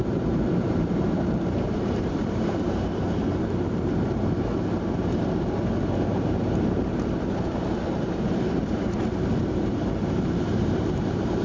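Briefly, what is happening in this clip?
Steady engine hum and road noise heard from inside a vehicle driving along a snow-covered road.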